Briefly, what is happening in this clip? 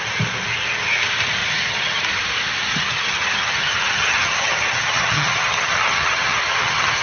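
Lionel O-scale Mickey's Christmas Train running on the track: a steady rolling rumble of metal wheels and motor.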